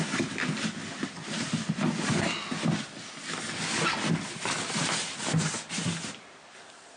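Rustling and light knocks of packaging and small items being handled, stopping about six and a half seconds in.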